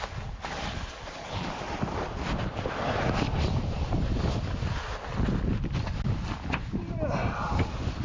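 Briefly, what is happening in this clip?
A person crawling through a tight rock passage, with close, continuous scuffing and scraping of clothing and body against the rock and irregular knocks. Underneath is a rumbling buffet of air on the body-mounted microphone from the cave's constant breeze, and audible breathing.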